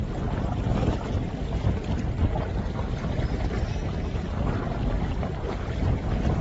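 Sea water sloshing and lapping in a steady wash, with a low rumble of wind on the microphone.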